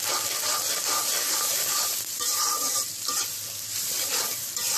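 Flat metal spatula stirring and scraping sliced onions and green chillies through hot oil in a metal kadai, with quick repeated strokes about three a second over the sizzle of the frying.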